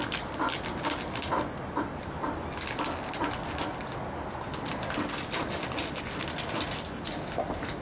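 Bull terrier panting faintly, about two to three quick breaths a second.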